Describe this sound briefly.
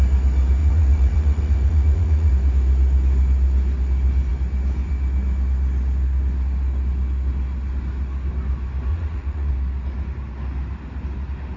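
Union Pacific railroad tie work train passing with a deep, low sound that fades steadily as it moves away.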